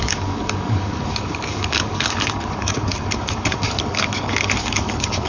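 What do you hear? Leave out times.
Broth simmering in a wide paella pan, giving irregular crackles and pops over a low steady rumble.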